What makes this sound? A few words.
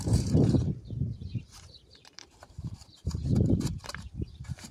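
trowel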